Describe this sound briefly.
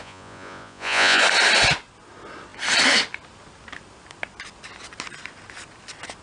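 Three hard puffs of breath blown into a folded-paper origami balloon to inflate it, each a short rushing blast. Faint crinkling and ticking of the paper being handled before and after.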